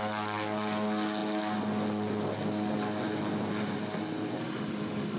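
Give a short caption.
De Havilland Canada DHC-6 Twin Otter floatplane's twin turboprop engines at takeoff power: a loud, steady propeller drone.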